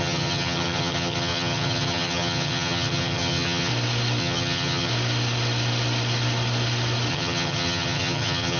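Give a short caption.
South Bend metal lathe running steadily with its tool turning a small round part, a constant motor hum under a dense cutting noise.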